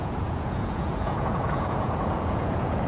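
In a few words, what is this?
traffic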